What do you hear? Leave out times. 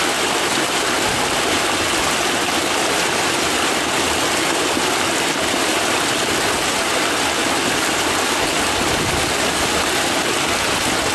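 A small waterfall splashing down a series of stone ledges into a stream: a steady, even rush of water.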